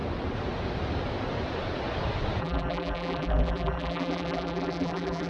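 Steady rush of white water as a mountain river pours over a series of small rock-step cascades. It cuts off suddenly near the end.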